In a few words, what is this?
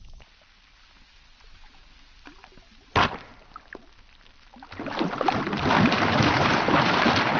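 fish splashing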